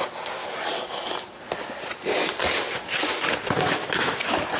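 Cardboard mailing box being handled and opened: irregular rustling and scraping of cardboard and tape with small clicks, busiest from about two seconds in.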